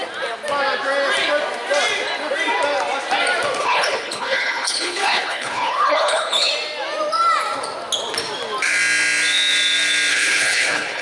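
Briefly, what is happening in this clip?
Basketball bouncing on a hardwood gym floor amid the chatter and shouts of spectators in a large echoing gym.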